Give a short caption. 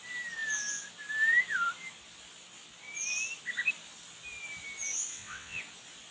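White-rumped shama singing a run of varied whistled notes and slurs.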